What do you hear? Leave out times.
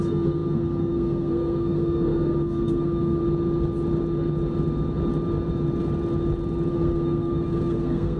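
Airliner's turbofan jet engines running steadily at low thrust while taxiing, heard from inside the cabin: an even rumble with a constant whine.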